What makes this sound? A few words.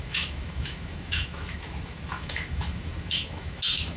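chopsticks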